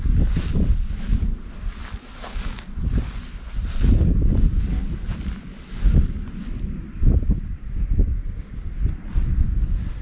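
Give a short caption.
Gusty wind buffeting the microphone.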